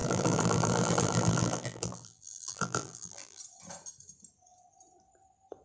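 Usha domestic sewing machine stitching: a fast, even clatter that stops about one and a half seconds in. A sharp click follows about a second later, then a few lighter clicks.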